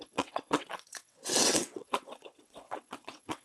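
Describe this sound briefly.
Close-miked eating sounds: wet chewing clicks of creamy spicy fried noodles and sausage, broken several times by longer noodle slurps.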